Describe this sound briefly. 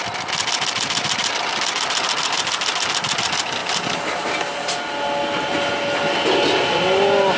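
The JR East E001 "Train Suite Shiki-shima" cruise train passes close by at speed.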